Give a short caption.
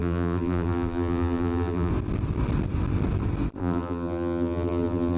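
2006 Suzuki DR-Z400SM's single-cylinder engine through a full Yoshimura exhaust, pulling hard under way. Its pitch climbs steadily and drops back at each upshift.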